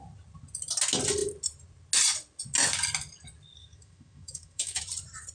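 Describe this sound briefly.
Metal utensils clinking against an aluminium pressure cooker as soaked raw rice is tipped into boiling water and spread with a ladle.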